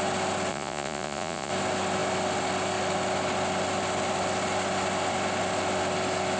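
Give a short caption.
The logger/baler's 175-hp Cummins 5.9 inline-six diesel power unit running steadily at constant speed, driving the hydraulics as the loader boom and grapple move.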